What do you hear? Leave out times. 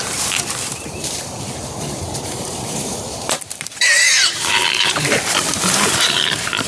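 Feral hogs squealing and grunting close by, with a few sharp snaps of a compound bow being shot and rustling of dry grass.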